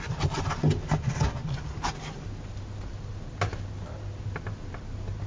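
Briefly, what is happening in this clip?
Gloved hands handling a model kit's foam packaging: a few light clicks and taps.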